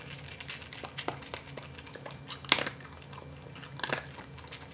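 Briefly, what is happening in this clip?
Dachshund chewing dry kibble, with scattered sharp crunches and many fainter ones. A steady low hum runs underneath.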